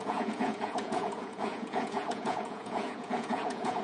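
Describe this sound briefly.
SMT pick-and-place machine running, placing LEDs onto LED circuit boards: a steady mechanical whir under fast, uneven clicking from the moving placement head.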